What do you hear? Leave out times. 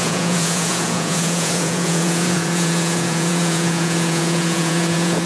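A small motorboat's engine running at steady cruising speed, a constant drone, over a rush of wind and water.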